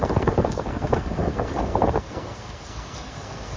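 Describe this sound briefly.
Wind buffeting the microphone from riding in an open convertible car, with a rough, uneven rumble of air and road noise.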